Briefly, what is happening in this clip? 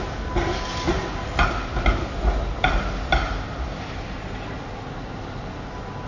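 Melbourne tram's wheels clattering and knocking on the rails as it passes, a run of irregular knocks with a low rumble.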